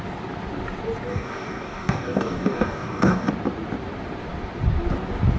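Hollow plastic toy-kitchen parts knocking and clicking as they are handled and pressed together, with one sharp click a little past the middle and a few low bumps near the end.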